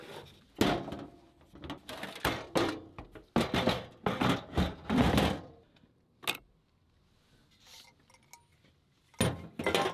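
Camp cooking gear clattering and thunking as it is packed into a wooden drawer unit in a truck bed: items knocking against the wooden compartments in irregular clusters, a quieter spell, then another burst of knocks near the end.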